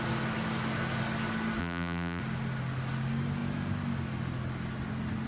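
2003 Ford Mustang V6 engine idling steadily, heard from the open engine bay with a steady hiss over the hum; a light click comes about two and a half seconds in.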